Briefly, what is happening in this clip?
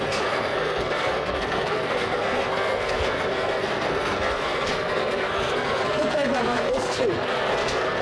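Lottery ball-draw machine mixing its numbered balls: a steady rushing noise with the balls clattering continuously against the chamber.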